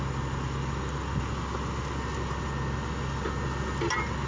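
Borewell drilling rig's engine and machinery running steadily, a constant low hum over a broad mechanical hiss. A short, sharper noise cuts in about four seconds in.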